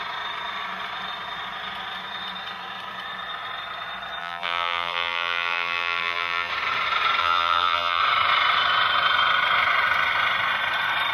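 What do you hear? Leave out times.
HO scale model trains running on a layout: small electric motors whining with wheels clattering on the track, the whine slowly shifting in pitch.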